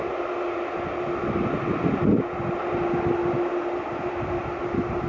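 Jet engines of a four-engined KLM Boeing 747-400 running as the airliner rolls out on the runway after touchdown. A steady rumble carries a constant hum, with wind gusting on the microphone throughout.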